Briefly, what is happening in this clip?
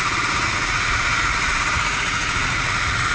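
ATV engine running steadily as the quad rides a bumpy dirt trail.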